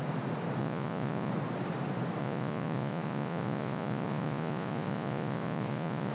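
Brown noise blended with white noise: a steady, unchanging rush, deepest and strongest low down, with a thinner hiss above.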